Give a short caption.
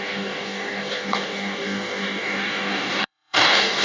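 A steady low hum with several held tones, like a household appliance running.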